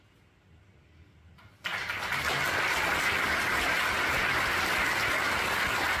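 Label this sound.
applause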